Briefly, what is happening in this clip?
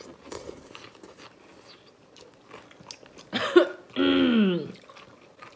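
Instant hotpot noodles being slurped and chewed.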